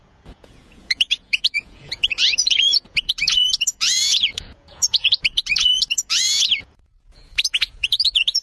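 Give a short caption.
European goldfinch singing: rapid, varied twittering phrases full of quick chirps and trills.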